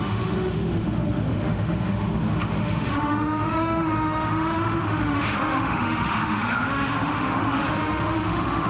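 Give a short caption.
Drift cars sliding in tandem, their engines revving up and down over and over over a steady hiss of spinning, skidding tyres.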